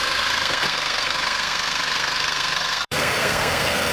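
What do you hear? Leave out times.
4WD ute engines running at low speed on the track, a steady engine rumble.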